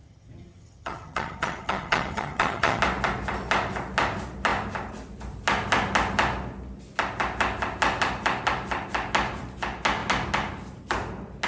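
Kitchen knife shredding a cabbage on a wooden chopping board: rapid knocks of the blade striking the board, several a second, starting about half a second in and broken by a few short pauses.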